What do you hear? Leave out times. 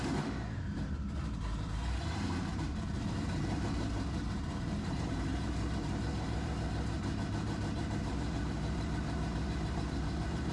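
Twin-turbocharged Ford 4.6 L two-valve V8 running just after its first start, blipped up a few times with the revs falling back each time.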